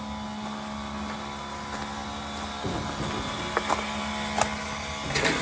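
Steady low machine hum holding one pitch, with a few faint clicks in the second half.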